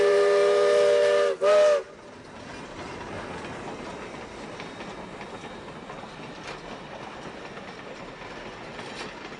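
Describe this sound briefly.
Steam locomotive approaching and passing, its running noise growing steadily louder.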